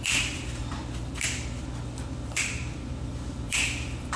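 Fingers snapping in an even rhythm, four snaps about a second apart, the first and last loudest, over a faint low hum.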